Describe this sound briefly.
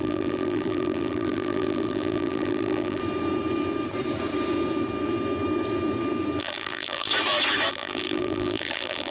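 Cabin noise from the boom operator's station of an aerial-refuelling tanker in flight: a steady drone with a constant thin whine, played back from an old video recording through loudspeakers.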